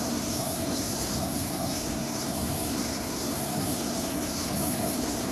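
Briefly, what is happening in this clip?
Ryobi AJP1610 electric pressure washer running at full pressure through its rotating turbo ('tornado') nozzle, blasting water onto a concrete floor to strip algae. A steady hiss of spray over the constant hum of the pump motor.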